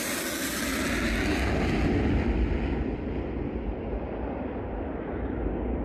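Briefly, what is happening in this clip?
Twin General Electric F404 jet engines of a Swiss Air Force F/A-18 Hornet, heard as it takes off and climbs away. The loud jet noise sweeps down in pitch as the aircraft passes.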